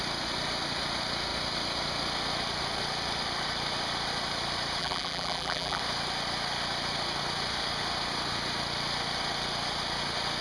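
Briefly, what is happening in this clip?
Pressure washer running steadily: the drone of its small engine under the hiss of the high-pressure water jet spraying into the disks of a boundary-layer Tesla turbine.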